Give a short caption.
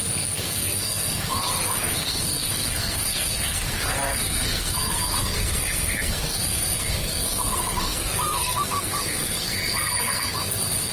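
Small birds chirping and tweeting in short scattered calls, over a low steady background rumble and a faint high-pitched pulse repeating evenly.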